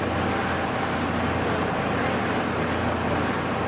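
Tour boat under way: its engine running steadily with water and wind rushing past.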